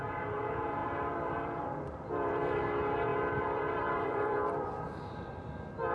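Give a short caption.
Norfolk Southern EMD SD40-2 diesel locomotive sounding its horn for a grade crossing in three blasts.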